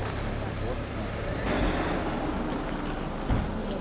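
Indistinct talk of a group of people outdoors over a steady low rumble, with two short dull knocks, one about two seconds in and one near the end.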